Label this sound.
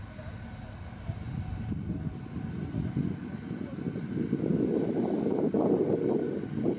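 jet engine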